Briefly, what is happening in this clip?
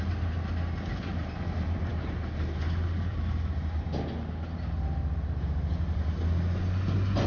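Bulldozer's diesel engine running hard, its pitch dropping and rising as the load changes, with several sharp knocks of rock or steel.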